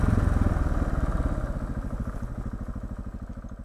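Trail motorcycle engine idling with an even, low pulsing beat that fades gradually away toward the end.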